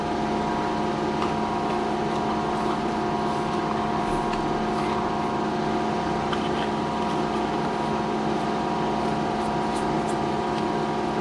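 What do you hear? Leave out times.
Milling machine running, its large end mill cutting aluminium block stock in a steady whirring machining noise.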